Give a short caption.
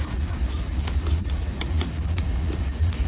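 Handling noise from a circuit board being turned over in the hands: scattered small clicks and taps.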